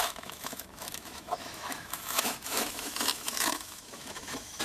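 Old glued-down carpet and its fibrous backing being torn and picked off a car's footwell floor pan by hand: irregular scratchy rips and crunches.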